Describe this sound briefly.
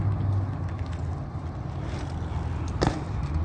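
BMX bikes ridden on asphalt: a steady low rumble of tyres and street traffic, broken by three sharp knocks as the bike hits the pavement.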